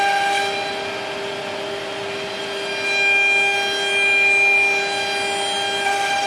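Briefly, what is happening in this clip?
High-speed spindle of a nesting CNC router running with a steady high-pitched whine, its higher overtones swelling and fading as it cuts through a wood panel.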